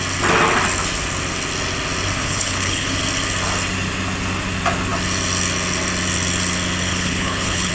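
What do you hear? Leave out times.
Komatsu PC200-8 hydraulic excavator's diesel engine running steadily as it digs and loads sand, its note shifting as the hydraulics take up load, with a few sharp knocks along the way.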